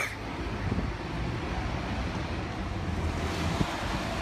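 Wind noise on the microphone over steady street traffic, with a short sharp sound right at the start.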